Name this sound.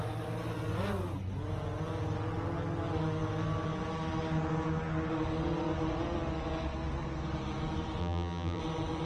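drone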